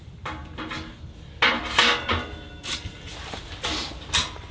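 A metal rod side bracket clinking and rattling against a sheet-metal barrel woodstove as it is slid into the holes in the stove's side, in three or so bursts of metal clatter.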